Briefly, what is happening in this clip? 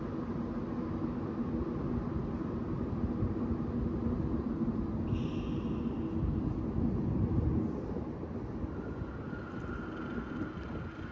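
Montreal Metro rubber-tyred train rumbling in the tunnel, with a steady mechanical hum.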